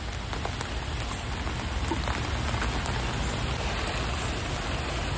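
Steady rain falling, with a few faint taps of single drops.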